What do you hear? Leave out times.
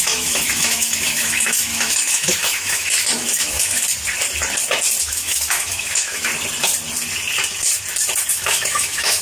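Vegetable oil heating in a pan on a gas burner, sizzling steadily with fine irregular crackles as it comes up to temperature for frying.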